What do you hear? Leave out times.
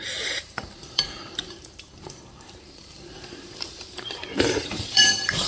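Metal fork clinking and scraping against a ceramic soup bowl in a few scattered sharp clinks.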